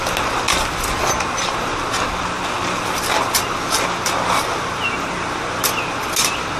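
Scattered light metal clinks and taps of tongs and tools on a hot mild steel swage block sitting on an anvil, with one sharper metal clank about six seconds in, over a steady low hum.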